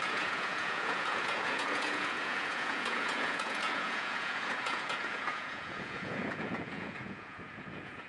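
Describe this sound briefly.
Steam-hauled passenger train passing, its wheels clicking rapidly over the rail joints.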